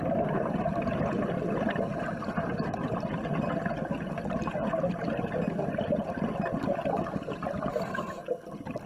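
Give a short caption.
Scuba diver breathing through a regulator underwater: exhaled air bubbling and gurgling out of the exhaust.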